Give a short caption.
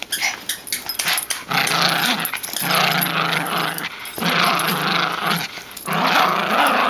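Small dog growling during a game of tug with a rope toy: a run of long, rough growls with short breaks between them.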